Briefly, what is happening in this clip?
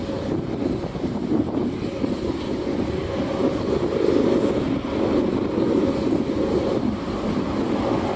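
Four display helicopters flying aerobatics at a distance: a steady rumble of rotors and turbine engines, with a faint steady whine that comes and goes.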